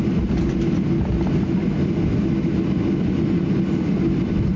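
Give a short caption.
Steady cabin noise inside a Boeing 737-800 taxiing, its CFM56-7B engines at idle: a low hum with a couple of held drone tones, unchanging throughout.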